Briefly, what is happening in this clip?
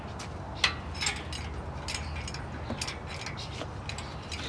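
Scattered light metallic clicks and clinks of tools and parts being worked in a car's engine bay.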